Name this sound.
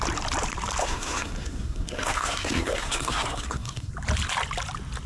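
fish splash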